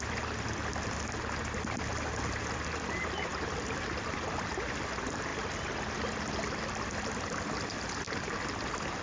Vilkabrukiai, Lithuania, soundscape with VLF
Standing in the middle of the road with VLF receiver. distant streamlet, car passing by and distant lightnings cracklings on VLF...